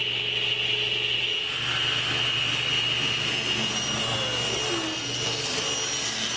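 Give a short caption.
Table saw running with a steady high whine, its blade ripping a narrow walnut filler strip along the fence.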